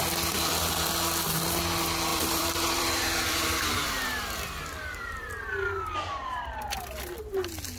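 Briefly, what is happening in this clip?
Ryobi 40V HP brushless string trimmer.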